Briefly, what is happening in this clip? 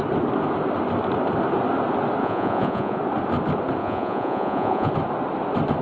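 Miniature 7.5-inch gauge ride-on train running along its track: a steady rumble and clatter of the cars' wheels on the rails.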